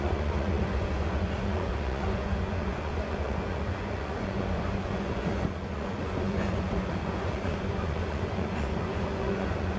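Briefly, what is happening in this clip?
Coal hopper cars of a BNSF freight train rolling past: a steady, low rumble of steel wheels on the rails.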